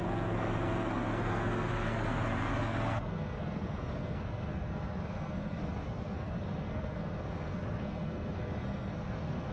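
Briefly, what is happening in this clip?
Powered parachute's engine and propeller running steadily in low flight.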